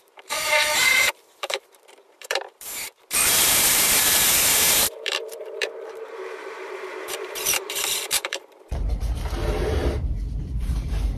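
Cordless drill boring into spruce-pine-fir 2x4 frame pieces: short whirring runs, then a steady run of about two seconds about three and a half seconds in. Clicks and knocks follow as tools are set down on the plywood bench, and a low rumble near the end as the wooden frame is handled.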